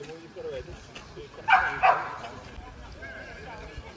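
A dog barking twice in quick succession, about halfway through, over the chatter of a crowd.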